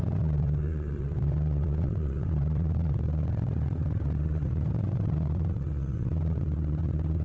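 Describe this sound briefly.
Yamaha MT-07's parallel-twin engine running at low revs as the bike creeps through slow traffic, the engine note rising and falling a little with the throttle.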